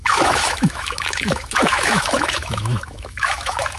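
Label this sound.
water splashing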